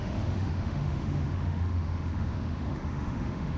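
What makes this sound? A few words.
traffic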